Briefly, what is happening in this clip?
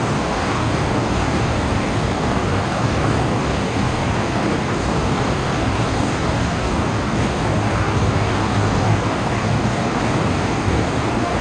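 Steady rush of water from a FlowRider sheet-wave machine, water pumped up its slope and churning into foam at the top, unbroken and even throughout.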